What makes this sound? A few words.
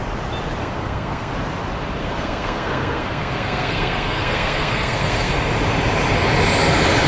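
jet airliner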